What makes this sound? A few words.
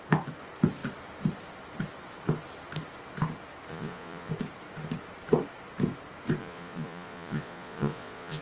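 fork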